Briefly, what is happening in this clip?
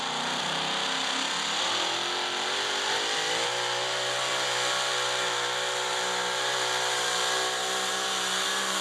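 Pro Modified pulling tractor's supercharged engine at full throttle through a pull, its pitch climbing steadily.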